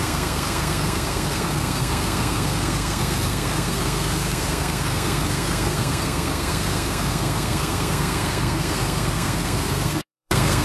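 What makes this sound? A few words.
rushing noise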